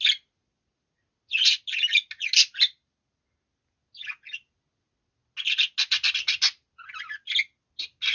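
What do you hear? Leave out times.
Budgerigar chattering in short bursts of scratchy warbles and chirps, broken by pauses.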